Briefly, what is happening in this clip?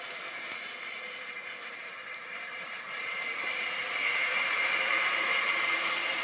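Tri-ang model train running on the layout's track: the locomotive's small electric motor whirring and the wagon wheels running on the rails.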